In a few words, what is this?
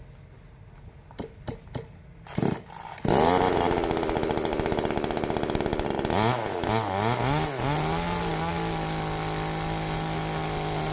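chainsaw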